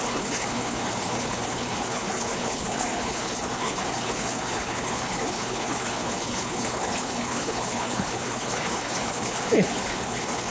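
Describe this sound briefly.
Aquarium filter running: a steady rush of circulating water with a faint, even hum underneath.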